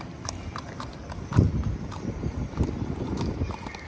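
Hoofbeats of a thoroughbred horse walking on packed dirt and gravel: an irregular run of light clops, the loudest about one and a half seconds in.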